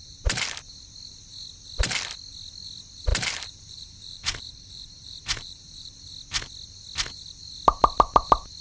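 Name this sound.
rooster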